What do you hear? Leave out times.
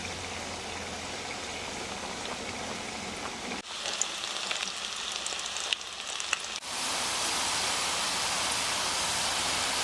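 Chicken pieces frying in hot oil in a pan.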